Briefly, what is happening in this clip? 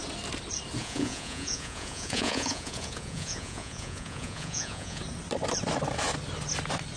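Irregular clicks, crackles and rustles of bait, wet rice and seeds, being worked in a plastic bowl.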